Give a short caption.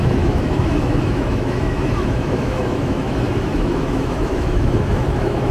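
Steady low rumble of city street traffic.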